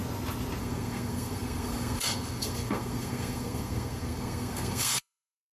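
A steel tire iron clinks twice against a dirt-bike wheel rim, a bit over a second apart, while the tire bead is levered onto the rim, over a steady low hum. The sound cuts out abruptly near the end.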